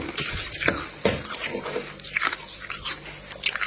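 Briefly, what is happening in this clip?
Thick freezer frost crunching and crackling as it is scraped and pried off the freezer shelf with a tool.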